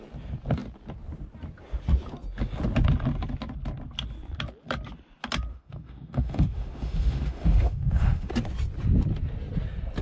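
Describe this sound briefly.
20 hp Evinrude outboard motor running.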